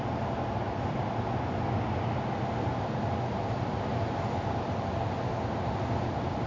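A steady mechanical rumble with a low hum and a faint steady tone, unchanging throughout.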